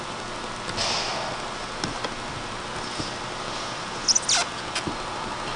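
Fingers pressing and smoothing sealant tape onto a roof fan flange: quiet rustling and light rubbing, with one short squeak falling in pitch about four seconds in.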